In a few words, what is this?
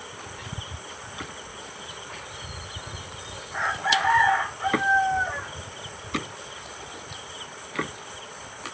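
rooster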